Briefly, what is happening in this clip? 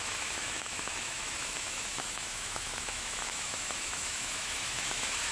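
Steady rain falling, with many separate drops ticking close by over an even hiss.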